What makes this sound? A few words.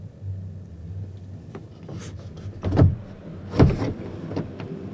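hall ambience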